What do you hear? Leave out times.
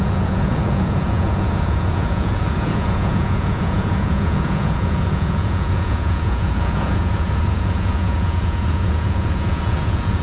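2010 Kinki Sharyo electric light rail car of DART's Orange Line running along the track: a steady low rumble with a thin, constant whine above it.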